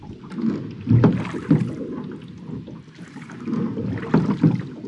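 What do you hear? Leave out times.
Small rowing boat being rowed.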